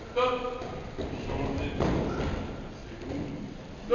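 Young pupils' voices calling out briefly in a reverberant room, with a thump about two seconds in.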